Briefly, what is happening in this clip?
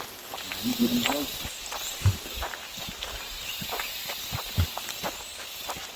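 Footsteps on a forest trail.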